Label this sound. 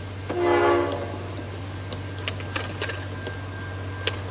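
train horn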